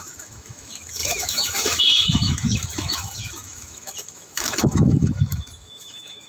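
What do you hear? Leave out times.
A flock of domestic pigeons around feed: wings flapping as birds take off and land, in several loud sudden bursts, with some cooing.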